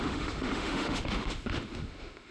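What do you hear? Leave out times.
Mountain bike riding fast down a dirt singletrack: a steady rumble of tyres and rushing air, with the bike rattling over bumps.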